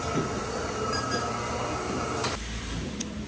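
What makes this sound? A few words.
ambience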